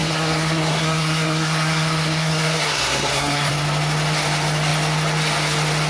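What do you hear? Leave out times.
Small single-cylinder petrol engine running a corn-cob chopper machine at a steady speed, a constant engine hum.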